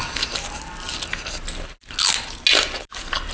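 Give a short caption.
Close-miked eating sounds: crisp bites into fried cauliflower pakoda and chewing, in short clips cut one after another.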